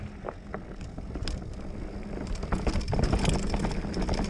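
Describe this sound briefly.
Mountain bike ridden along a dirt trail: wind buffeting the helmet-camera microphone and tyres on dirt, with frequent clacks and rattles from the bike over bumps.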